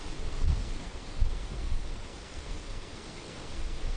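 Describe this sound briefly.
Steady rushing wind noise.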